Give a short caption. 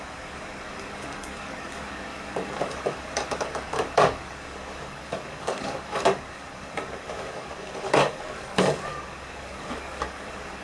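Clear plastic packaging being handled and pulled off a figure: scattered crinkles and sharp crackles of the thin plastic bag and blister tray.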